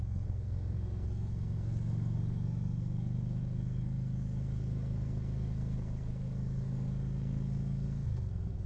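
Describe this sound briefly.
A Harley-Davidson Ultra Limited's V-twin engine running under way.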